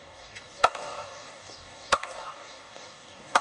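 Cricket bat striking balls: three sharp cracks about 1.3 seconds apart, one pull shot after another as balls are fed in quick succession.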